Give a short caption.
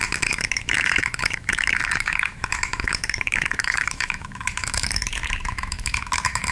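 Dense, rapid crackling and scratching of a shark-themed ASMR trigger object worked close to the microphone.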